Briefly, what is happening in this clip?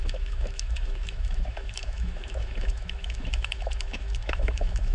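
Muffled underwater sound heard through a GoPro's sealed waterproof housing: a steady low rumble of moving water with many small scattered clicks and crackles, and a few duller swells of water movement.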